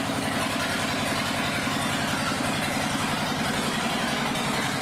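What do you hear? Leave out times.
Harley-Davidson Dyna Street Bob V-twin engine idling steadily through aftermarket exhaust pipes.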